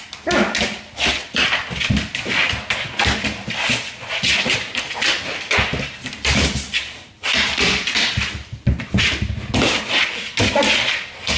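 A Kong Wobbler treat toy filled with kibble rocking and knocking again and again on a wooden floor, the food rattling inside, as a Rhodesian Ridgeback noses and pushes it.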